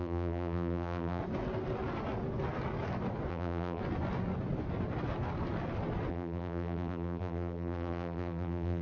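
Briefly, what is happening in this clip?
Motorcycle engine running at road speed under heavy wind rush on the microphone, its note climbing slowly as it gathers speed.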